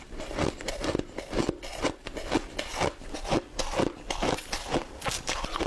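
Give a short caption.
Dry shaved ice being bitten and chewed close to the microphone.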